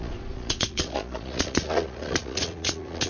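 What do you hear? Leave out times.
Helios Volcano and Hyperion Burn Beyblade Burst tops spinning in a plastic stadium, clashing with many sharp clicks and knocks over a steady low spinning hum.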